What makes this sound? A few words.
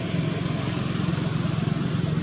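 ambient noise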